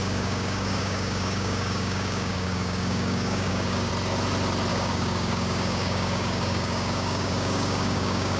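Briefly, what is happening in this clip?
Honda HRR216 lawn mower's GCV160 single-cylinder four-stroke engine starting: a few clicks.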